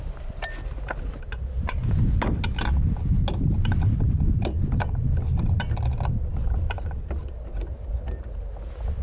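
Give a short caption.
Wind rumbling on the microphone, rising and falling, under scattered clicks and clinks as small metal and glass camping gear is handled and set down on a pickup truck's tailgate.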